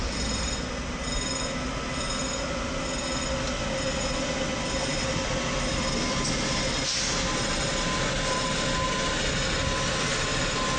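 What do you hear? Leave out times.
Medway class 4700 electric locomotive hauling a container freight train, arriving slowly and growing louder as it passes.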